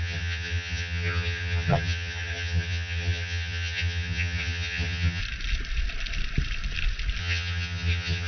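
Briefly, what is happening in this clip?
Underwater ambience near a rocky seabed: a steady fine crackling with many scattered sharper clicks.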